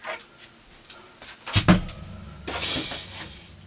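Handling noise: a sharp knock about two seconds in as the plastic Bat-Pod collectible model is set down on the tabletop, then a brief rustle of the paper instruction sheet being picked up.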